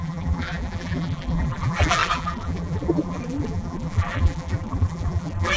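Pigeons cooing in a loft, with a low wavering coo about two and a half seconds in. Brief louder noises come about one and a half seconds in and again near the end.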